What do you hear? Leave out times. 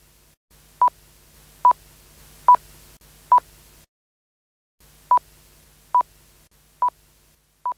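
Eleven short, high, single-pitch beeps, one per press of the volume buttons on a Cochlear Baha 5 sound processor's remote control. The first six grow louder as the volume is stepped up, and the last five get softer as it is stepped down.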